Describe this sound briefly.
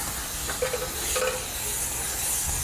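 Cleaner sprayed from a hand-held spray bottle onto a bicycle frame.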